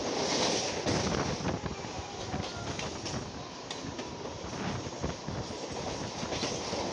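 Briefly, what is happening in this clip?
Mumbai suburban local electric train running at speed, heard from on board: a steady loud rumble with the wheels clacking over rail joints and points.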